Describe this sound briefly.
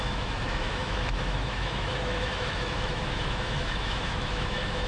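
Steady rumble of fire engines running their pumps at a working fire, mixed with the hiss of water jets.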